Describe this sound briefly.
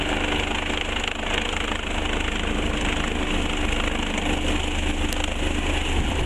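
Turbine helicopter flying and hovering close by.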